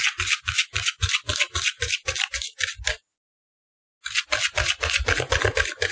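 Tarot deck being shuffled by hand: a rapid, even run of papery card strokes, about five a second, that pauses for about a second partway through and then starts again.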